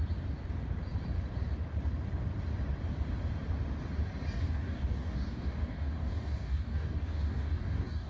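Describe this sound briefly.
Freight train cars rolling past: a steady low rumble of steel wheels on the rails, with some clickety-clack over the rail joints.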